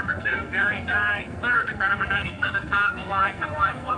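A man's voice talking continuously, thin and indistinct, with no clear words: race announcing.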